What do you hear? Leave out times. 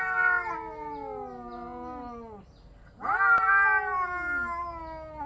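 Domestic cat caterwauling in a standoff with another cat: the threat yowling of a cat fight.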